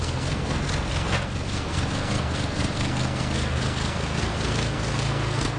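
Chevrolet step van's 350 V8 running steadily and loudly, with no change in engine speed.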